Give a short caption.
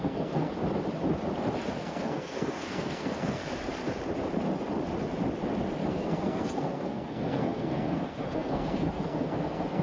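Wind buffeting the microphone of a board-mounted action camera, mixed with the rush and splash of whitewater around a stand-up paddleboard riding a breaking wind wave. The noise is steady and heavy.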